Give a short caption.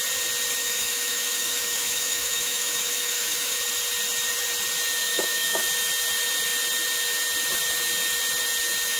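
Dust extractor running steadily while the sander is off.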